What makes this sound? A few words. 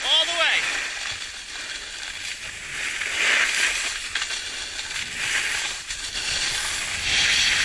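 skis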